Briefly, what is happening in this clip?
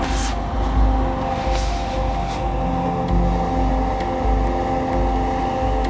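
Steady running of a tractor engine and a Claas combine harvester working alongside, heard from inside the tractor cab while the combine unloads grain into the trailer.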